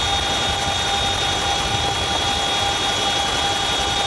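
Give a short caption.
CH-47 Chinook twin-engine tandem-rotor heavy-lift helicopter in flight, a loud, steady deep rotor and engine noise.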